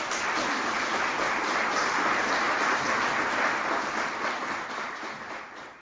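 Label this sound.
audience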